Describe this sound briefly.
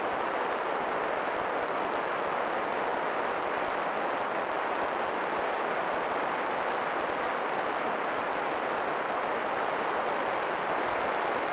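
Steady, loud rush of airflow and propeller noise picked up by a camera riding on a small fixed-wing drone in cruise flight, unchanging throughout with no distinct motor whine.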